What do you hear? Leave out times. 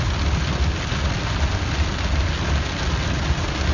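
Steady in-cabin rumble of a vehicle driving through floodwater over the road, with a constant hiss of water and rain.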